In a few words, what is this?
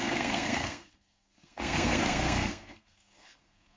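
drill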